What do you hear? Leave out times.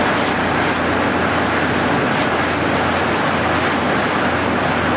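Tour boat's engine running steadily under way, a constant low drone with a rushing noise over it.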